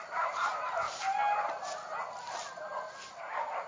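A pack of hunting dogs baying and yelping in many overlapping calls as they chase a wild boar.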